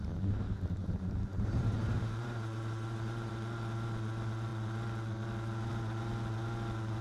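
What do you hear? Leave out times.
Small multirotor drone's electric motors and propellers, heard from its onboard camera.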